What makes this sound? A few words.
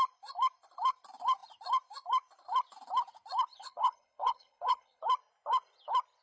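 honking call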